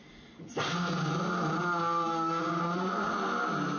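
A woman's voice holding one long, rasping, throaty sound at a steady pitch for about three and a half seconds, starting under a second in. It is an exaggerated guttural Arabic "h" drawn out in the middle of the name Zahra.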